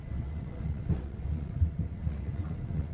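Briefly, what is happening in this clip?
Hong Kong Peak Tram, a cable-hauled funicular car, running on its rails, heard from inside the car as a steady low rumble with a few light knocks from the running gear.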